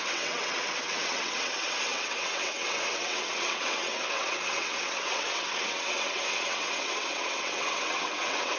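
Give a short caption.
Small electric gear motors of two tethered hobby robots whirring steadily while the robots drive and push against each other, a continuous mechanical whine with no pauses.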